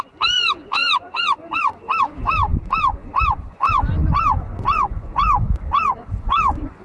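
A gull calling in a long, fast series of short arched notes, about three a second, each rising and falling in pitch.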